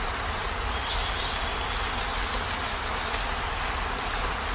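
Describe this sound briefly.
Steady rain, an even hiss of falling water.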